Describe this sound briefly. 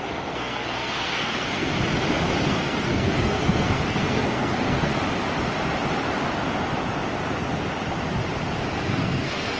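Ocean surf breaking and washing against a rocky shore, a continuous rushing wash with wind buffeting the microphone.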